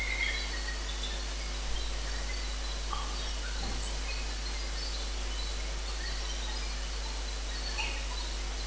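Steady low electrical hum and background noise picked up by the microphone between spoken lines, with a few faint, scattered chirps.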